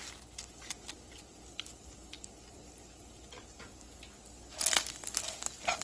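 McCormick chili seasoning packet crinkling as it is shaken out over a frying pan of browned ground beef, with scattered small ticks and rustles. The crinkling is louder about four and a half and five and a half seconds in.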